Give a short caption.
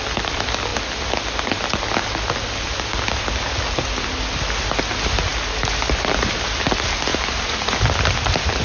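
Heavy rain falling steadily, with individual drops hitting an umbrella overhead as frequent, irregular sharp taps.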